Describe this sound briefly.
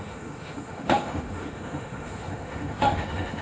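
Rice being eaten by hand from metal plates.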